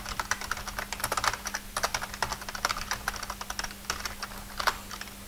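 Computer keyboard typing: quick, irregular keystrokes with a brief lull about five seconds in, over a faint steady hum.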